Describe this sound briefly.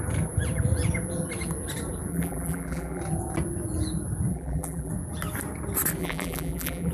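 Birds calling and chirping with short squawks, over a faint steady high whine and low rumble.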